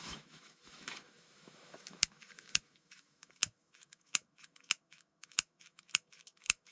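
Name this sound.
lighter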